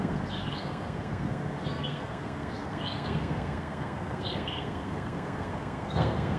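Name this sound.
freight train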